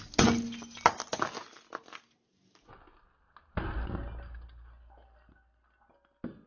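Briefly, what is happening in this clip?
Brittle, glassy objects cracking and shattering under a rolling car tyre: several separate crunches with tinkling shards.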